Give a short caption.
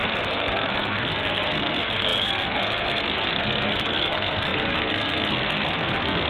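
Propeller airplane engine running at a steady speed: a loud, even rushing noise from engine and propeller that neither rises nor falls.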